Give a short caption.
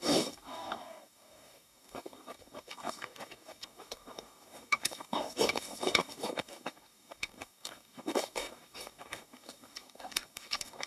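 Close-up chewing of mouthfuls of rice and noodles, with wet smacks and crunchy bites in a dense, irregular run of small clicks.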